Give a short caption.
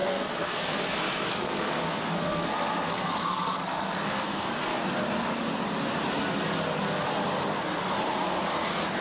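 Engines of several Hotstox oval racing cars running on the track, a steady mass of engine and tyre noise with engine notes rising and falling as the cars pass.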